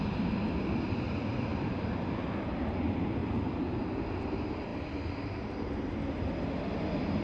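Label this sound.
jet engine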